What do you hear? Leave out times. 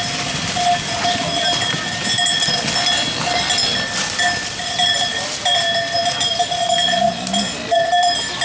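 A cowbell on one of the Salers cattle ringing without pause as the herd runs, its tone swelling and fading unevenly, with scattered knocks.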